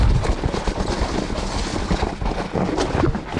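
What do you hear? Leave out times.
Specialized Turbo Levo electric mountain bike clattering down a wet, rooty trail: tyres and frame rattling and knocking over roots and mud under a low wind rumble on the camera.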